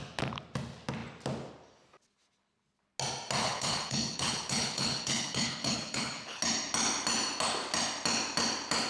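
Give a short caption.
Hammer blows against a wall during demolition.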